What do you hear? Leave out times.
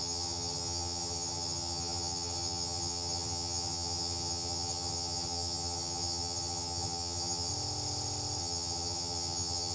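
Compressor nebulizer running steadily while in use: a continuous motor hum with several steady tones under a high, airy hiss of mist leaving the mask.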